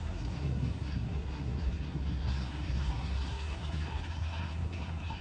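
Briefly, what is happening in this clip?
Heavy diesel earthmoving machinery running steadily: a low engine drone with metallic squeaking and clatter above it.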